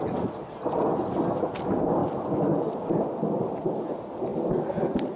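Thunder rumbling from a nearby thunderstorm, louder from about half a second in and rolling on in uneven swells.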